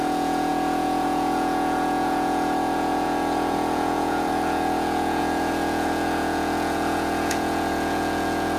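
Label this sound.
rotary tool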